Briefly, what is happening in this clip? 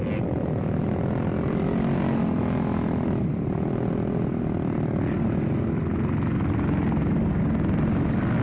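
Motocross dirt bikes and a quad racing past close by, their engines revving up and down as they pass, over a continuous loud rumble of engines around the track.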